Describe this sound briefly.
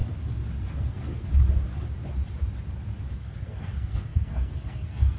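Freight train's cars rolling past at close range: a steady, uneven low rumble with scattered sharp metallic clicks.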